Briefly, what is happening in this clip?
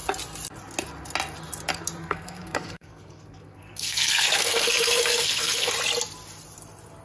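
Dry rice grains pour into a multicooker's metal inner pot with a scatter of small clicks.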